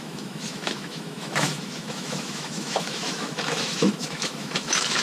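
Paper sheets handled and a cardboard box rummaged through, with scattered light knocks and rustles. Near the end a plastic bag of hardware starts to crinkle loudly.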